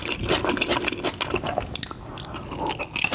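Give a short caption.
Close-miked chewing and biting of shrimp and crab meat in a thick sauce: a steady stream of wet mouth sounds, smacks and crackles.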